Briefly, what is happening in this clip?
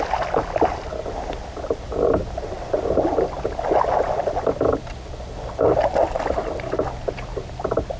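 Irregular knocks, scrapes and rustles of hands, rod and gear against a plastic fishing kayak as a bass is landed and brought aboard.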